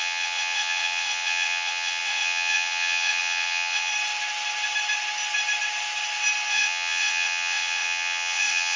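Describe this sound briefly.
High-speed CNC engraving spindle cutting brass: a steady high-pitched whine made of several fixed tones over a cutting hiss.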